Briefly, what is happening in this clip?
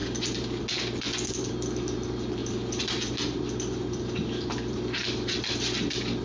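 A corgi licking a plate clean of wet food: irregular wet licking and smacking sounds in short clusters, with the plate now and then knocking and scraping on the hard floor. A steady low hum runs underneath.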